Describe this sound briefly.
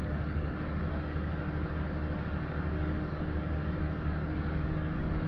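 Optare Vecta midibus on the move, heard from inside the saloon: a steady diesel engine drone with road and body noise.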